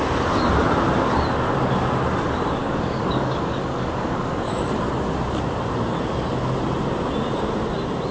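Steady low rumble of outdoor background noise, like distant road traffic.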